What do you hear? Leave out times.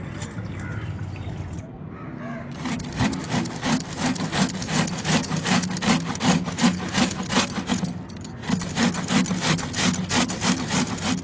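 Ash gourd being grated on a stainless steel box grater.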